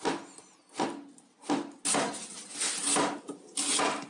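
Chinese cleaver slicing cucumber down onto a plastic cutting board: crisp separate cuts about every two-thirds of a second at first, then busier, closer cutting in the second half.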